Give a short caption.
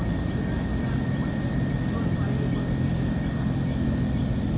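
Night chorus of crickets, a steady high trilling, over a low steady hum.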